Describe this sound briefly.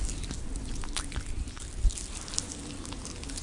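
Oiled hands rubbing and sliding together close to the microphone, making irregular wet, sticky clicks and squishes.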